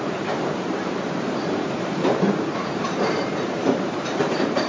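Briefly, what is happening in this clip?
Pot of seafood soup boiling on the stove: a steady bubbling hiss, with a few light knocks as a plastic ladle stirs it.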